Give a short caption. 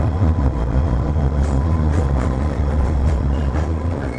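Irish Rail 071 Class diesel-electric locomotive, its EMD V12 two-stroke engine running steadily as it approaches.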